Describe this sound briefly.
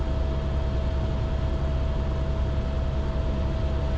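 Airbus H125 (AS350 B3e Esquilo) single-turbine helicopter in flight.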